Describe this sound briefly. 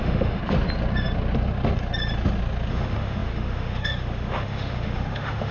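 Mahindra Bolero 4x4 crawling up a rocky trail: its engine runs steadily, with stones clicking and crunching under the tyres and a few short high chirps.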